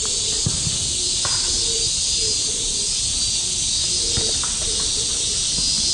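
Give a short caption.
Cicadas buzzing in a steady high-pitched chorus, over footsteps and a few sharp clicks close to the microphone.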